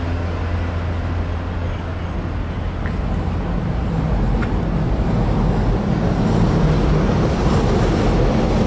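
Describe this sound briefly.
City street traffic.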